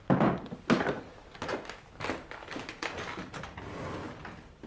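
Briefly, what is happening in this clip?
Footsteps on a wooden floor and an interior door being handled and shut: a string of irregular knocks and clicks.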